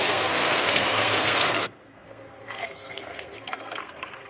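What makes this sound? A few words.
rushing noise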